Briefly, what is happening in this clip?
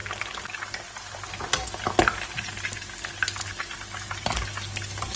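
Fish deep-frying in a wok of hot oil, the oil crackling steadily with many small pops, while metal tongs and a slotted skimmer clink and scrape against the pan as the fish is turned and lifted.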